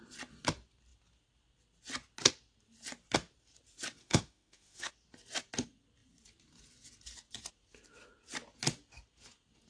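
Stack of paper baseball trading cards being handled, each card slid off the front and tucked behind the stack, making short clicks, often in quick pairs with gaps between.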